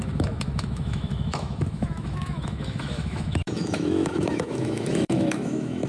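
Floury hands slapping and clapping together in sharp, irregular smacks over background chatter and a steady low rumble, which drops out about three and a half seconds in.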